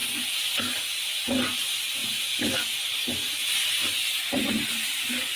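Onion, garlic and tomato masala sizzling in oil on a flat tawa griddle, with a metal spatula scraping and knocking against the griddle about once a second as it is stirred.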